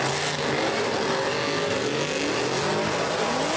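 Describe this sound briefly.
Several trucks doing burnouts at once. The engines are held at high revs, their pitch wavering up and down, over the continuous hiss and squeal of tyres spinning on the pavement.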